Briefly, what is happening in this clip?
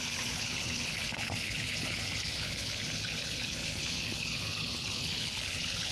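Fish frying in a skillet of hot oil on a portable gas stove: a steady sizzle, broken by a few short sharp clicks.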